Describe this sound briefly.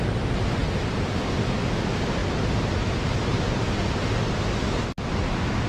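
A steady rush of river water.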